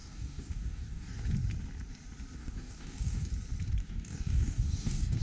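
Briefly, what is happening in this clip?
Mountain bike riding fast down a dirt singletrack, heard from a chest-mounted action camera: a gusting rumble of wind on the microphone and tyres rolling over dirt and leaves, with scattered rattles and clicks from the bike.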